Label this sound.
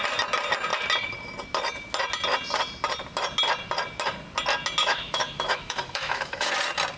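chipping hammer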